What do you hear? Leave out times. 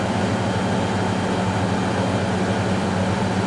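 Miele Automatic 416 front-loading washing machine running with a steady electric hum.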